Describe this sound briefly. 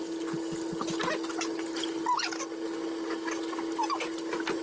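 Dishwashing at a kitchen sink: a few loud clatters early on.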